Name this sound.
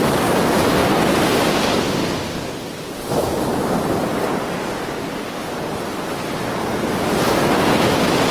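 sea waves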